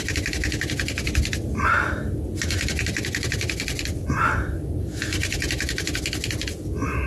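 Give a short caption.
Hand drill spun between the palms on a chaga-fungus hearth to make a friction fire: three bouts of fast, rhythmic rubbing of the plant-stalk drill, with a short breath in each pause between bouts.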